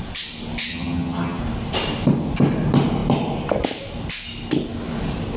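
Irregular sharp metallic knocks and clinks, about ten in all, as steel gear parts are handled on a workbench. A faint steady hum runs underneath.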